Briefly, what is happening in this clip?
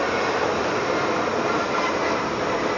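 Stockholm commuter train pulling into the platform, a steady rumble of wheels on rails with faint squealing from the wheels as it slows.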